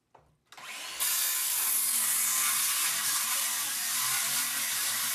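Power saw cutting into a wooden wall stud. It starts about half a second in, comes up to full speed about half a second later and then runs steadily.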